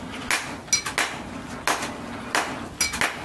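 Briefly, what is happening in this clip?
Hand hammer striking a red-hot steel machete blade on an anvil block, forging it out.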